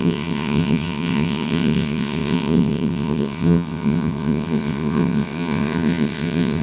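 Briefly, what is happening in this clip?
Diesel-hauled passenger train running steadily, heard from a carriage window: a continuous rumble of the train on the track, played back through laptop speakers.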